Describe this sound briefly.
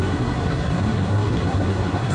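Steady low rumble of road and engine noise inside a car cruising at motorway speed.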